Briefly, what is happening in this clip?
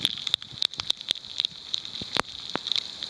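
Heavy rain: a steady hiss of downpour with many sharp ticks of close drops striking near the microphone.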